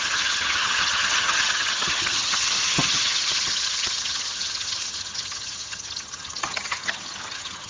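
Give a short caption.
Whole koi fish (climbing perch) shallow-frying in hot oil in a pan, a steady sizzle with dense crackling spatters.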